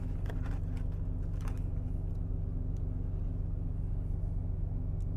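Steady low drone of an idling truck engine heard from inside the cab. A few light rustles and clicks from the sandwich and its wrapping being handled come in the first two seconds.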